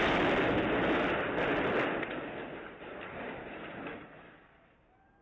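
A sudden, very loud crash or blast: a dense rush of noise that hits about a quarter of half a second in and then fades away over about five seconds.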